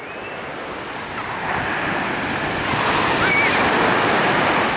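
Surf breaking on a gravel beach, with wind buffeting the microphone. The wash swells louder toward the end and cuts off suddenly. A couple of faint high chirps sound over it.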